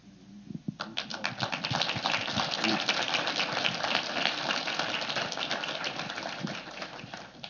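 Congregation applauding, a dense patter of many hands clapping that starts about half a second in and dies away near the end.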